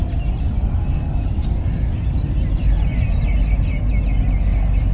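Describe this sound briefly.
Steady low outdoor background rumble by open water, with faint short bird calls now and then.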